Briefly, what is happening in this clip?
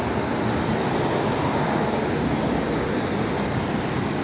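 Steady outdoor street noise: a constant even roar like city traffic.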